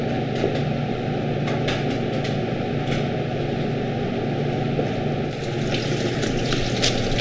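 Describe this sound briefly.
Silicone spatula scraping thick pastry cream from a stainless steel tray into a metal bowl: a few light scrapes and taps over a steady rushing background noise.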